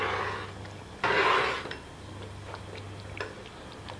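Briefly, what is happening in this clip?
Metal ladle stirring rice in coconut milk in a large aluminium pot, several slow strokes of scraping and sloshing against the pot.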